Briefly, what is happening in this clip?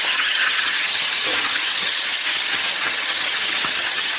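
Whole red tilapia deep-frying in hot oil in a wok, a steady sizzle, stirred now and then with a spatula.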